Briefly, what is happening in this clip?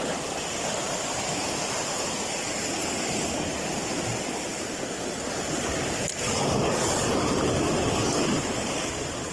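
Sea waves washing and surging against a rocky shoreline.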